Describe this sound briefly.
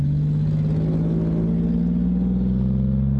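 A Holden Commodore SV6's 3.6-litre V6 with a straight-piped exhaust, loud inside the cabin, under acceleration.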